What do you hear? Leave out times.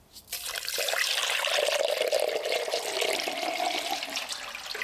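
Water poured from a jug into a plastic tub, splashing over a rusty bayonet as an electrolysis rust-removal bath is filled, in two long pours with a short break between them. Before the pouring there is a string of light clicks and knocks as metal plates and wire are set against the plastic tub.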